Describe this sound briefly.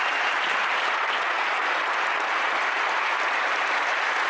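Large audience clapping, a dense, steady applause that holds at an even level without letting up.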